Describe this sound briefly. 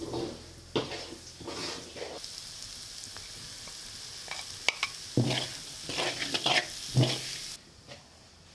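Chopped winged beans sizzling as they fry in a pan, with a spoon stirring them and knocking against the pan many times.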